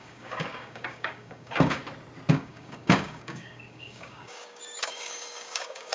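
HP Envy 6455e printer being handled and pushed across a wooden tabletop, with three loud knocks. Then the printer powers on: a steady whir and a run of small mechanical clicks as its mechanism starts up.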